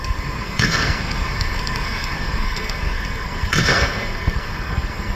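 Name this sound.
fireworks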